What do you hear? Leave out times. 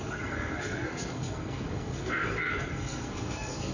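Birds calling.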